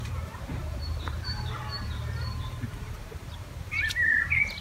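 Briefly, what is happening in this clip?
Small songbirds chirping and calling.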